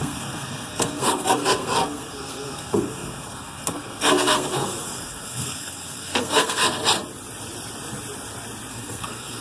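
Metal spatula scraping across a grill grate while flipping hamburger patties: three bunches of short scrapes, about a second and a half, four, and six and a half seconds in, over a steady background hiss.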